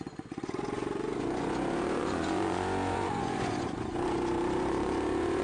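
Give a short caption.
Mini chopper's 48 cc four-stroke single-cylinder engine pulling away and running under way.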